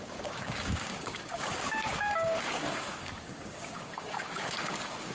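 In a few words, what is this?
river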